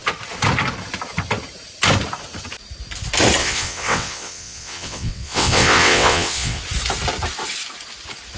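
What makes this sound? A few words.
knocking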